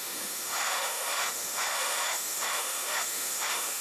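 Gravity-feed airbrush spraying paint at about 20–25 psi: a steady hiss of compressed air through the nozzle. From about a second in, it pulses louder about two to three times a second.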